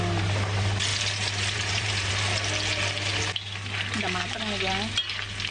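Flour-coated chicken pieces deep-frying in hot oil in a wok, a steady loud sizzle, while a wire spider strainer stirs and turns the pieces.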